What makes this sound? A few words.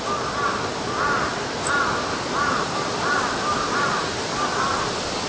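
crow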